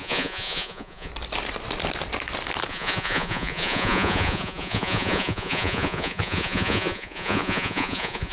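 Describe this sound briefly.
A plastic snack bag crinkling as it is shaken, with crunchy pork rinds tumbling out onto a paper plate, making a busy run of crackles and light clatters.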